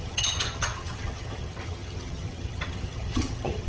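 Light metallic clicks and clinks of a box-end wrench being fitted onto the lock nut of a valve rocker arm's adjusting screw. The clicks come as a quick cluster about half a second in, then a few single ones later, as a too-tight exhaust valve is about to be readjusted.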